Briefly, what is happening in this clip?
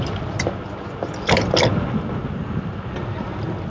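Bicycle ride on a paved path.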